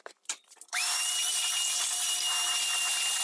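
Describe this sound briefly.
Irregular scraping strokes of a hand tool on the rusty, grime-caked metal bottom of a grill firebox.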